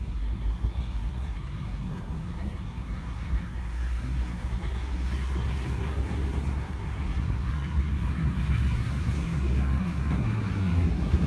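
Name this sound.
car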